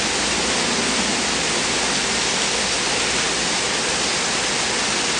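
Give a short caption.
Heavy thunderstorm rain pouring down in a steady, even hiss.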